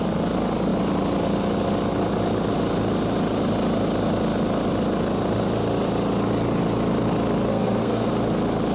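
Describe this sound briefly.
Small engine of a homemade single-ski snow scooter running steadily under way across snow.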